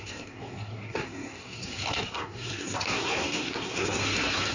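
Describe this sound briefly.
Rustling and scraping of bundled electrical wires being pulled and handled.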